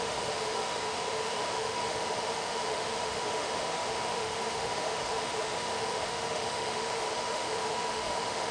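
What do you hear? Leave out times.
Small handheld hair dryer running steadily: a rush of air with a steady whine, blowing hot air onto a smartphone's back panel to soften its adhesive.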